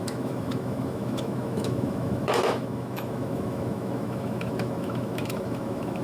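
Scattered light clicks and taps of hand tools and metal fittings being worked on a truck diesel engine, with one louder short clatter about two and a half seconds in, over a steady background hum.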